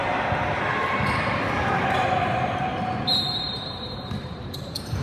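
Basketball bouncing on the court during a game, amid continuous noise of players and spectators with some voices mixed in.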